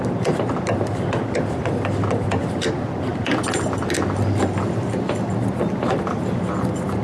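Hand Phillips screwdriver backing small screws out of a metal door-lock faceplate: a string of irregular small metal clicks and ticks, thinning out near the end.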